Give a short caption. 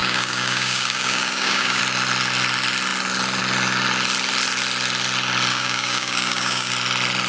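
John Deere 4010 gas tractor's six-cylinder engine running at a steady, nearly constant pitch under full load while it drags a weight-transfer sled, with a few brief dips in the drone.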